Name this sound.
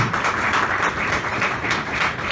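audience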